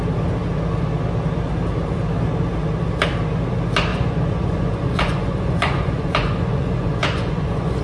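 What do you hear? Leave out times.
Kitchen knife chopping Mexican calabacitas (zucchini) into small cubes on a plastic cutting board: sharp, irregular taps, some single and some in quick runs, over a steady low hum.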